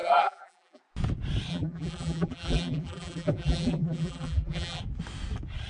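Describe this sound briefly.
Hand pump inflating an inflatable stand-up paddle board.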